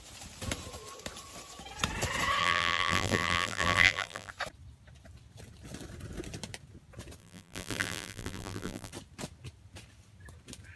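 Wild junglefowl rooster calling: a loud, pitched call runs from about two seconds in until nearly five seconds in, then fainter calls and small rustling sounds follow.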